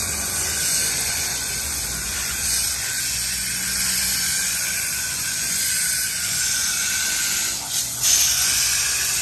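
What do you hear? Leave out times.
Spray-extraction upholstery cleaner's vacuum motor running with a steady whine over a rushing noise.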